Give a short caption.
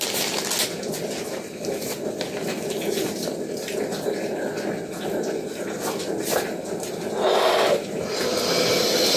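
A latex balloon being blown up by mouth.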